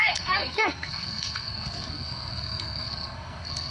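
Insects trilling in one steady high-pitched note, breaking off briefly a little after three seconds in.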